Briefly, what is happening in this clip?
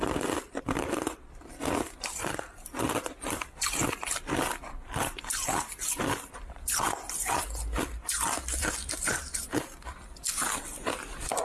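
Frozen matcha green-tea ice being bitten and chewed: a rapid, near-continuous run of sharp crunches as the ice pieces break between the teeth.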